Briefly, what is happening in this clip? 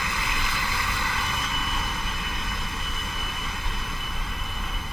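Steady low background noise: a hiss with a low rumble underneath.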